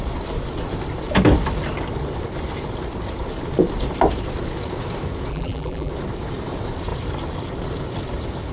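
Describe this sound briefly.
Steam flowing and condensing in a 2-inch acrylic pipe with a steady watery hiss, its condensate-induced water hammer held down by about 1% added air.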